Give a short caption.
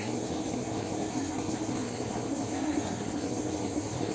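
An engine idling steadily with a fast, even throb that holds constant.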